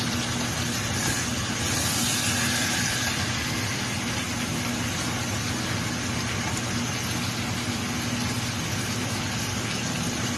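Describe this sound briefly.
A steady low machine hum with an even hiss over it and a few faint clicks.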